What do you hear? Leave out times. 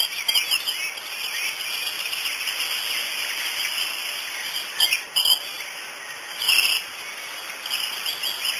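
Birds chirping and calling, a dense, continuous mix of short high notes with a few louder calls standing out.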